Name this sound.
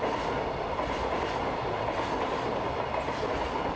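freight train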